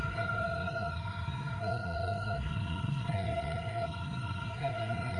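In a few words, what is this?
level crossing siren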